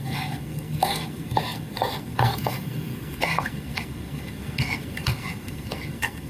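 Chef's knife slicing Italian parsley leaves into thin shreds on a wooden cutting board: about a dozen irregular taps of the blade meeting the board.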